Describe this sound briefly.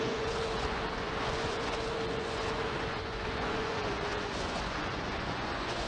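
Wind rushing past an onboard camera on a radio-controlled glider in flight.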